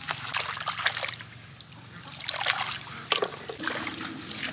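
Hands splashing and sloshing in shallow muddy water among grass stems while groping for snails, in uneven bursts with a sharper splash about three seconds in.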